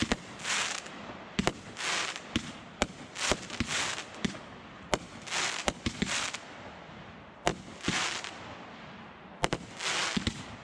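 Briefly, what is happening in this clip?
Aerial fireworks display: shells launching with short hisses and bursting with sharp bangs in quick succession.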